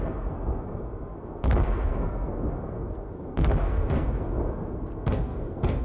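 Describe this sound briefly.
Fireworks bursting: about eight loud bangs, each trailing off in a low rumble.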